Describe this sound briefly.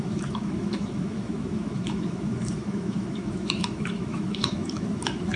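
French bulldog chewing and smacking on a hand-fed treat: irregular short wet clicks, over a steady low hum.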